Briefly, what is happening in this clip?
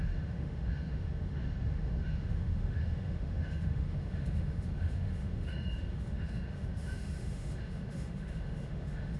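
Passenger train coach rolling at speed, heard from inside: a steady low rumble of wheels on rail.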